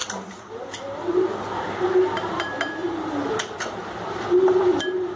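Metal spoon clinking and tapping against a glass mixing bowl as thick yogurt is scooped in, a few separate light knocks.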